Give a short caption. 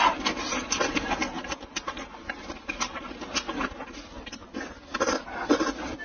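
Close-up eating sounds.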